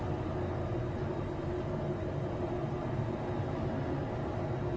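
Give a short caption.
Steady mechanical drone with a low hum and a couple of steady tones through it, unchanging throughout.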